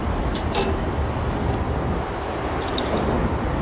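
Steady low outdoor rumble, with a few light clicks and clinks about half a second in and again around three seconds in.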